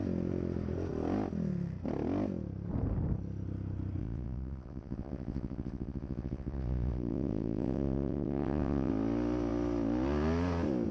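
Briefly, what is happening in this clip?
Honda TRX450R quad's single-cylinder four-stroke engine being ridden hard, revving up and falling back again and again with the throttle and gear changes.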